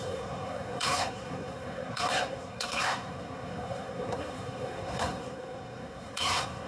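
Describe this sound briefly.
A spatula scraping and knocking against a metal wok as chicken and vegetables are stir-fried.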